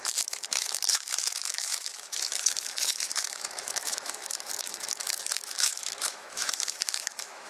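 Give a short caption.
Hockey card pack wrapper being torn open and crinkled by hand.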